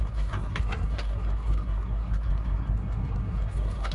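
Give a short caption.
Steady low drone of a sportfishing boat's engines under way.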